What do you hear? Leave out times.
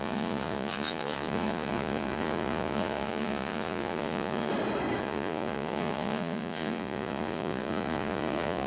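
Tropicana juice train's refrigerated boxcars rolling past close by: steady heavy rumble of steel wheels on the rails, with an on-and-off low hum and a few sharp clicks.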